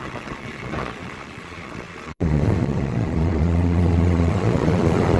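Moving diesel passenger train heard from inside the carriage: a steady rumble of wheels and running noise. After a sudden cut about two seconds in, a louder, steady low engine drone takes over.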